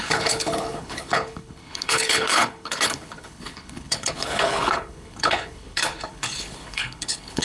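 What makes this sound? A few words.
forge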